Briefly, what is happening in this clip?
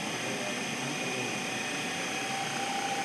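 Wood lathe running with a wooden blank spinning freely, no tool cutting: a steady mechanical hum and hiss.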